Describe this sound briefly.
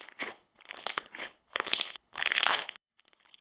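Thick slime being pressed, folded and stretched by hand, with short popping and clicking sounds.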